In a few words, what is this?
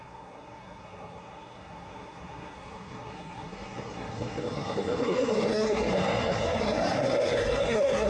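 electric train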